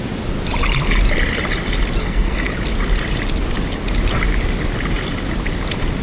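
Kayak paddle strokes splashing in the water, irregular splashes starting about half a second in, over a low steady rumble.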